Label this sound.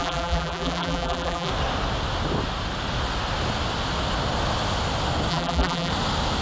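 ocean waves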